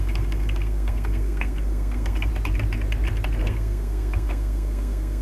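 Computer keyboard typing: a quick, irregular run of key clicks that stops about four and a half seconds in, over a steady low hum.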